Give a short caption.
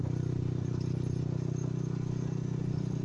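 Motorcycle engine of a passenger tricycle running steadily at an even cruising speed, heard from on board, with light rattles of the cab.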